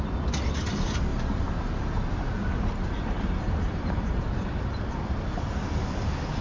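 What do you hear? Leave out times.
Downtown street traffic: a steady low rumble of passing vehicles.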